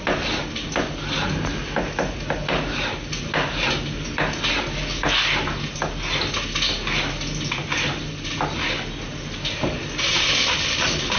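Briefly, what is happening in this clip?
Chef's knife chopping red pepper on a plastic cutting board.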